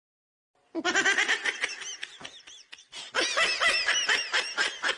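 High-pitched laughter in quick repeated bursts, starting suddenly about a second in after dead silence, easing off briefly midway and then picking up again.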